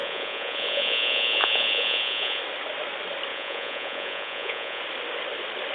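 Steady background hiss of room tone, with a brighter, higher hiss for about the first two seconds and a single faint click about one and a half seconds in.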